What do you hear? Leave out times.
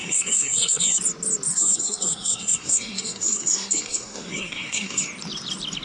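Blue tit nestlings begging inside a nestbox: a fast, very high-pitched cheeping chorus that starts soon after a parent arrives with food.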